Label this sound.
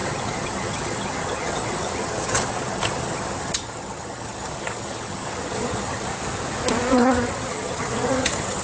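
honeybee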